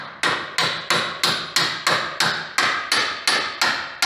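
A hammer tapping a shackle bolt home through the trailer's Dexter EZ Flex equalizer and shackle, in a steady run of about three strikes a second.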